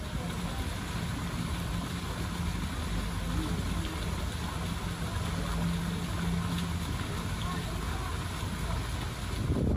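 Fountain jets splashing into a stone basin: a steady rush of falling water, with a faint low hum underneath.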